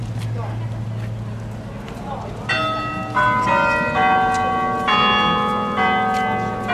Kungsholmen, Stockholm, Suecia - town hall bells
Les dotze en punt a l'Stadshus.
Stadshus at twelve o'clock.
Las doze en punto en Stadhus